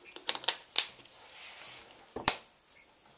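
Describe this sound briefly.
Scattered small clicks and rustles of someone moving about and handling things.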